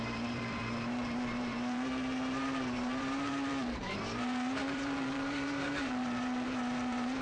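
Suzuki Ignis S1600 rally car's 1.6-litre four-cylinder engine heard from inside the cabin, pulling hard at high revs through the upper gears of its sequential gearbox. The pitch holds nearly steady, with a brief sharp drop and recovery about three and a half seconds in as it shifts up.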